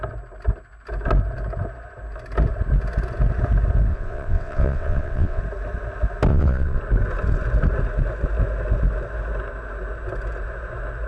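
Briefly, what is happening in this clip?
Knocks and rattles over a low rumble.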